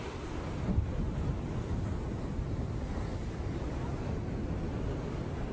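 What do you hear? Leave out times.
Steady roar of surf breaking on a rocky lava shore, with wind buffeting the microphone.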